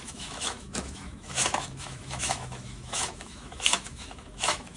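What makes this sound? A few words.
banknotes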